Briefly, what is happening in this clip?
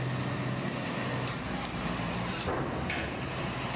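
Heavy machinery's diesel engine running under load.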